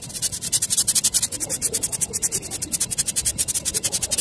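Pen and felt-tip marker scratching on paper in fast, even strokes, about ten a second.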